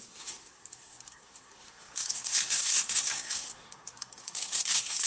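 Kitchen knife chopping through fresh celery leaves and stems: a quick run of crisp, crunchy cuts starting about one and a half seconds in, a short pause, then another run near the end.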